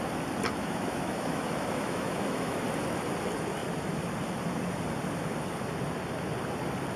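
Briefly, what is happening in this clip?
Steady rushing water.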